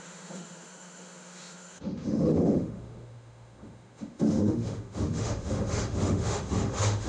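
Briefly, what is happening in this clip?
Electric hand planer spinning up and running with a steady whine as it shaves the plywood sheer edge of a boat hull.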